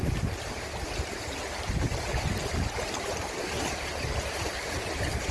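Shallow river running over rocks: a steady rush of flowing water with irregular low rumbles. The sound drops out abruptly near the end.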